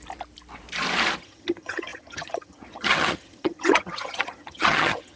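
Water sloshing and splashing in several short bursts as a plastic jug is dipped into a glass tank and lifted out, bailing the water out to lower its level.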